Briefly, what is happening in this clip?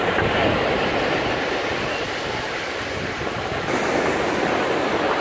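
Small sea waves breaking and washing up a flat sandy beach.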